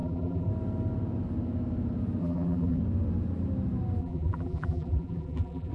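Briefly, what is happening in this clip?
Regional train running, heard from inside: a steady drone with several humming tones over a low rumble.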